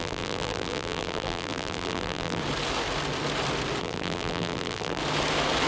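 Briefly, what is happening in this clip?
Heavy rain hitting the car's windshield and roof, heard from inside the moving car as a steady, dense hiss.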